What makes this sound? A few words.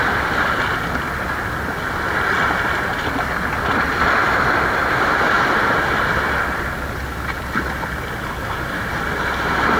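waves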